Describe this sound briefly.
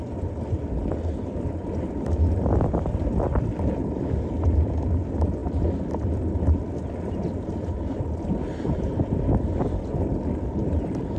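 Wind rushing over the microphone of a moving mountain bike, a steady low rumble with occasional sharp knocks and rattles from the bike over bumps.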